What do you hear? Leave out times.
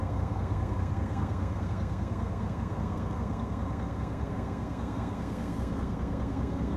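Scania G450's 13-litre straight-six diesel idling steadily, heard from inside the cab.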